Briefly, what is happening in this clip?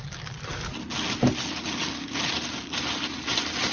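Clear plastic seafood-boil bag crinkling and rustling as it is handled and opened.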